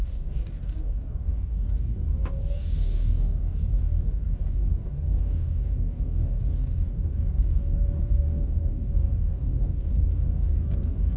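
Car driving slowly, heard from inside the cabin: a steady low engine and road rumble, with a brief hiss about two and a half seconds in and a faint steady whine through the middle.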